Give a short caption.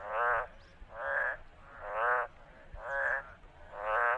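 Frog croaking in a steady rhythm.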